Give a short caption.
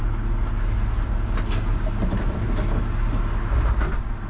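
Mercedes-Benz Citaro CNG city bus with its natural-gas engine running.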